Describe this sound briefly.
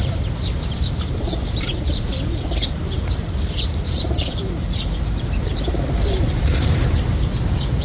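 A flock of Eurasian tree sparrows chirping.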